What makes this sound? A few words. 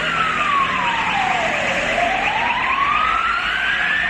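siren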